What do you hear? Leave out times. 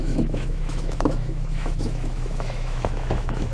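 Footsteps and rustling through low shrubs on a rocky shore.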